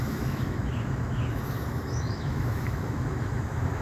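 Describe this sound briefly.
Neighbourhood outdoor ambience: a steady low hum of distant traffic that swells a few times, with small birds giving short chirps here and there.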